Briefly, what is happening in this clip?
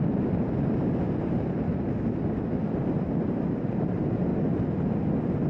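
Kawasaki Vulcan S 650 motorcycle riding at highway speed, heard from on the bike as a steady rush of wind and engine noise. It gets gradually quieter as the bike slows.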